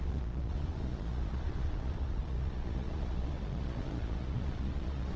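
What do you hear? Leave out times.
Steady wind and road noise from a car driving at speed, wind buffeting the microphone, with a deep constant rush.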